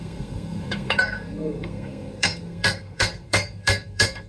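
Hammer blows on steel: a couple of light metallic clinks, then from about halfway through a steady run of sharp, ringing strikes about three a second, part of the hands-on work on a vehicle alternator at a workbench.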